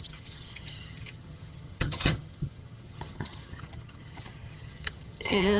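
Scissors cutting through a thin strip of cardstock. About two seconds in comes a short cluster of sharp clicks, followed by a few light ticks of paper and tools handled on the table.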